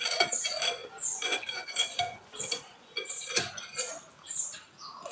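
Metal fork and spoon clinking and scraping against a glass bowl of noodle soup: a string of short, ringing clinks at an uneven pace.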